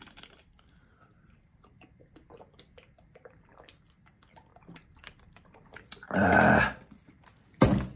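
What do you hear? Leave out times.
A man drinking from a plastic water bottle.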